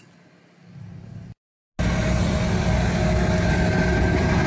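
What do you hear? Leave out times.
A car engine running at low speed as the car creeps forward, with sharp crackling and snapping several times as its tyre crushes a plastic body-cream tin and a plastic toy. The sound breaks off abruptly and starts again several times.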